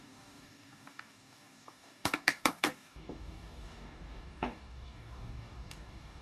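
Five quick, sharp knocks on MDF about two seconds in, as the small wooden switch panel is fitted into its recess in the speaker box. After that comes a low room hum and one duller knock of the MDF box being handled.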